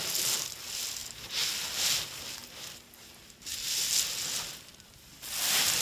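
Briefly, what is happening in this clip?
Manila clams being dug from wet mud.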